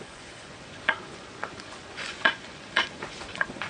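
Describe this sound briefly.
Knife slicing mushrooms on a wooden cutting board: sharp, irregular taps of the blade striking the board, about nine over the stretch.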